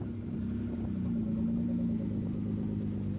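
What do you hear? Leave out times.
V6-swapped Suzuki Samurai's engine working off-road under load.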